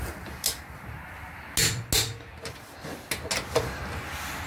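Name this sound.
torque wrench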